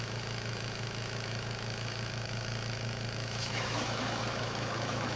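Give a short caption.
KUPPET twin-tub mini washing machine's spin-dryer motor running with a steady hum, spinning water out of the washed clothes.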